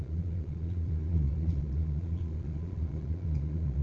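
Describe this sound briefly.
Taiwan Railway EMU3000 electric multiple unit accelerating away from a station, heard inside the passenger car. The Hitachi SiC-VVVF inverter's whine rises slowly in pitch over a steady rumble of the running gear.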